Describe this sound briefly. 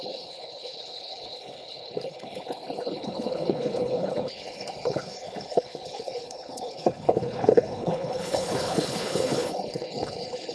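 Scuba diver breathing through a regulator underwater.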